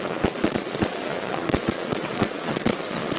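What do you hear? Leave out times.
Royal Fireworks Thunder Flower, a 70-shot salute cake, firing.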